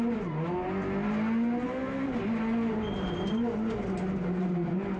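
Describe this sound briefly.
Peugeot 208 R2 rally car's 1.6-litre four-cylinder engine at full stage pace, heard from inside the cabin: the loud engine note climbs through the gears and drops back sharply on lifts and downshifts, over and over, with some tyre noise underneath.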